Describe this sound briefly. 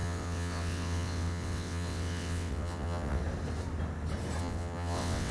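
Heavy diesel demolition machinery running steadily, a low engine drone from the tracked excavator and the water truck, with scattered clatter of debris as the excavator works the station roof.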